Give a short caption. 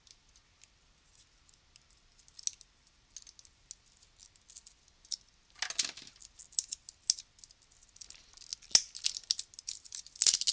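AAA batteries being handled: scattered light clicks and taps as they knock together and against the meter's case.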